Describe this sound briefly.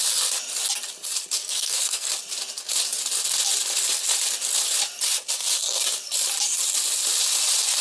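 Bubble wrap crinkling and crackling as hands handle a wrapped parcel.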